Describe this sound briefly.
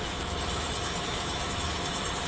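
CNC notching machine running steadily as it cuts rows of slots into a steel cylinder: a dense mechanical drone with a constant whine.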